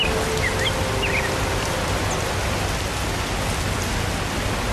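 Steady rain pouring down, with a few short high chirps in the first second or so.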